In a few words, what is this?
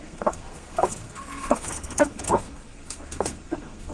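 chicken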